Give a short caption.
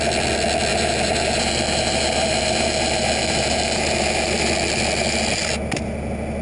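Hydraulic chainsaw with a 50-inch bar cutting through a large log, its chain badly dull, over the steady running of the tractor engine that drives the hydraulics.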